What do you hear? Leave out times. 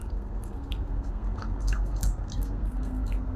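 Shiba Inu chewing a squid-shred meat roll treat close to the microphone: irregular crisp crunches and clicks of teeth on the treat throughout, over a low background rumble.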